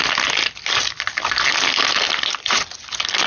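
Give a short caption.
Clear-base crunch slime being squeezed and pressed by hand, giving dense crackling with many small sharp snaps.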